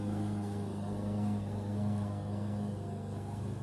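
Petrol lawn mower engine running steadily outside, a low, even drone.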